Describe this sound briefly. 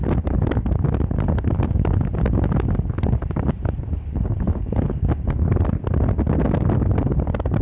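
Strong wind blowing across the camera microphone.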